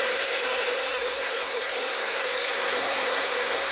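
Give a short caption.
A few small clicks and knocks.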